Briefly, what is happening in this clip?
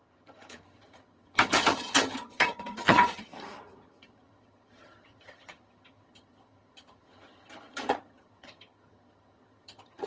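Computer DVD drive tray opening and closing: short mechanical clicks and whirs coming in separate bursts.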